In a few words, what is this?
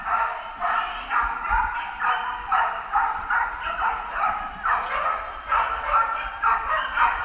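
dog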